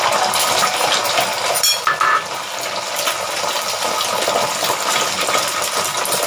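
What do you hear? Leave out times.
Beaten eggs frying in hot oil in a wok, a steady sizzle.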